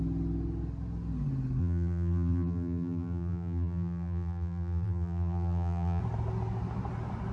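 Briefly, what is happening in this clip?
Supercharged 6.2-litre V8 of a Roush Ford SVT Raptor heard from inside the cab while driving on the freeway, over a steady rumble of road noise.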